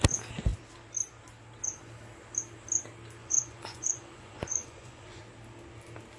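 A cricket chirping: about eight short, high chirps at uneven intervals of half a second to a second, stopping about five seconds in. A sharp knock and a low thump come near the start, over a steady low hum.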